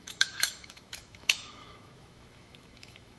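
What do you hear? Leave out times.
Small metal clicks and scrapes as the blade and handle pieces of a take-apart folding knife are fitted back together.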